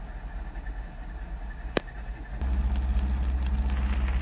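Robinson R22 helicopter engine running at idle on the ground, heard from inside the cockpit as a steady low hum. There is a single sharp click about two seconds in, and about half a second later the engine sound steps up and grows louder.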